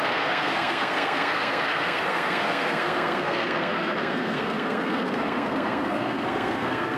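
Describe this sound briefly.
Formation of Aermacchi MB-339 PAN jet trainers flying past, their single turbojet engines making a loud, steady rushing roar.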